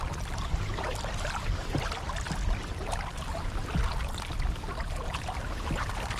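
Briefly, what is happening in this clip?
Water rushing and rippling along a sea kayak's hull as it is paddled over calm sea, over a low rumble.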